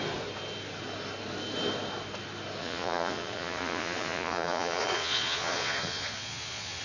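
Vacuum cleaner running steadily, a rush of air with a thin high motor whine, swelling briefly a few times as the nozzle is worked, most strongly about halfway through.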